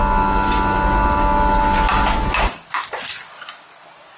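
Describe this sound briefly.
Kitchen clatter: dishes and cutlery clink and knock in short, scattered bursts while sweets are being made.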